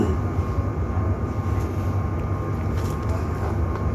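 Inside a GT6NU low-floor tram standing at a stop: a steady low hum from its running equipment, with a faint steady whine above it.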